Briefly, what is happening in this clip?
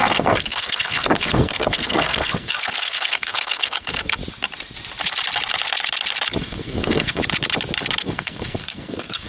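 Hand bench plane cutting wood in a run of short rasping strokes, with knocks of the plane and workpiece on a wooden workbench.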